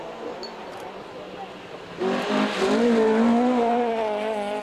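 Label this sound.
rally car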